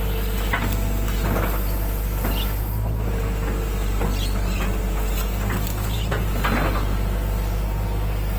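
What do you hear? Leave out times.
Hydraulic excavator running steadily, heard from the cab, with a hydraulic whine that comes and goes as the boom and bucket move. Frequent short knocks and clanks come from the bucket working and levelling wet soil.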